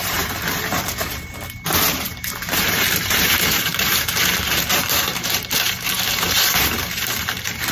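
Clear plastic bag crinkling and rustling as it is handled, with a couple of sharper crackles about five and seven seconds in.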